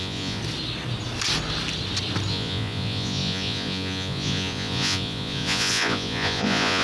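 Pencil and paper handling: a few scattered taps and rustles against notebook pages, loudest in a short cluster in the second half, over a low steady hum.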